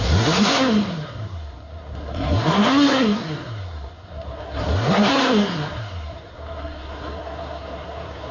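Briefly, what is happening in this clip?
Yamaha XJR400R's air-cooled inline-four engine revved.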